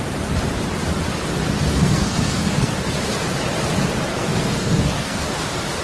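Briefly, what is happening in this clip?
Thunderstorm: steady rain with repeated low thunder rumbles.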